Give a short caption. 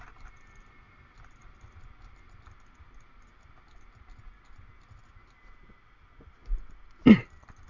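Computer keyboard and mouse clicks from working in 3D software, scattered and faint.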